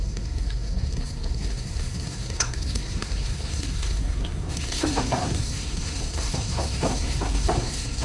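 Cooked rice sizzling in hot butter in a frying pan as it is tipped in from a bowl, with one sharp tap about two and a half seconds in. From about five seconds in a wooden spatula scrapes and stirs the rice, and the sizzle gets louder: rice being fried in butter with garlic and parsley for butter rice.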